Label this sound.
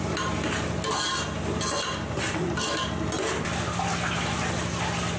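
stirring spoon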